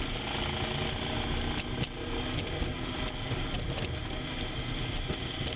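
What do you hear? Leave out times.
Moto Guzzi Stelvio's V-twin engine running at road speed with heavy wind rush on the bike-mounted microphone, the engine note rising and falling with the throttle through the bends.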